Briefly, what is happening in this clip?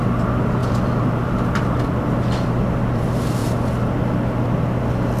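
Cabin running noise of a JR West Series 500 Shinkansen in a tunnel: a steady low hum under a constant rush.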